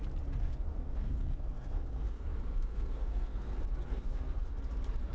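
Minibus engine and tyre rumble on a rough dirt road, heard from inside the cabin: a loud, steady, deep drone.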